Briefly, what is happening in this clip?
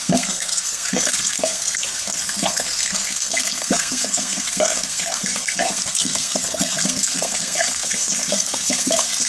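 Sludge-laden flush water from a central-heating circuit gushes steadily from a hose into a toilet bowl, splashing and gurgling irregularly as it goes.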